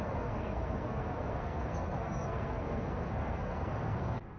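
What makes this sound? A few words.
traffic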